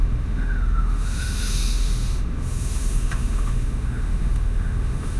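Steady low rumble of wind and machinery on an offshore rig, with a short burst of hiss about a second in.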